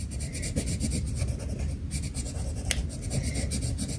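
Colouring stick scrubbing on paper in quick short strokes, blending a light green over earlier colour; faint, with one sharp click about three seconds in.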